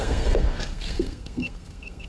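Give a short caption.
A landed northern pike being handled in a boat's landing net: the net rustling, with light clinks and knocks from the lure and hooks.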